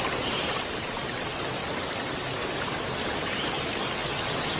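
Steady rush of flowing water from a small rocky stream.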